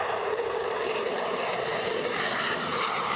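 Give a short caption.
F-15E Strike Eagle twin jet engines running at high power as the fighters take off and fly past.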